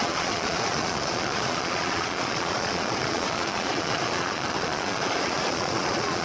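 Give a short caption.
Steady rush of sea water and waves, with the splashing wash of a small motorboat running fast past the shore.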